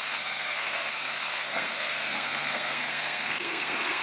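Pressure washer spraying a high-pressure jet of water onto a van's bodywork: a loud, steady hiss.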